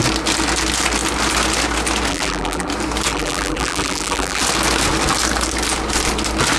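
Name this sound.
plastic bag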